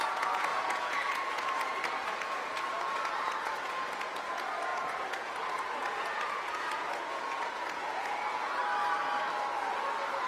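An audience applauding steadily, the clapping dense and unbroken throughout.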